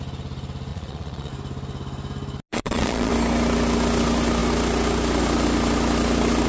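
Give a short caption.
Bandsaw mill's engine running steadily at a moderate level.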